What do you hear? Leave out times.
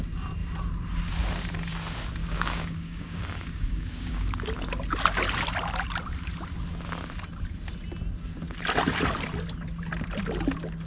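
Water sloshing and splashing around a fishing kayak while a hooked bass is played on rod and line, in short scattered bursts over a steady low hum.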